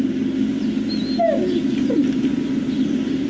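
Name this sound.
dog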